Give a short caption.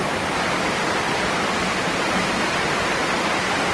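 Rain-swollen river in flood rushing through rapids over rocks.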